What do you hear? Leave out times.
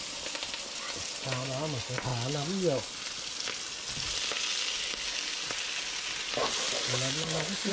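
Chicken with onion and Thai basil stir-frying in a hot pan: a steady sizzle, with the spatula scraping and clicking against the pan over and over.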